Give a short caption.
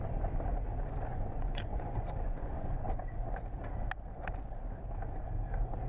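Toyota LandCruiser driving slowly along a rough four-wheel-drive track: a steady low engine drone with scattered sharp clicks and knocks.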